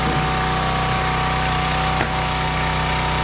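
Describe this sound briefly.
Small engine of a hydraulic log splitter running steadily.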